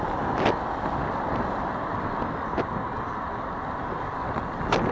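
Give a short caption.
City street traffic, with cars passing, heard from a moving bicycle under a steady rush of wind and road noise.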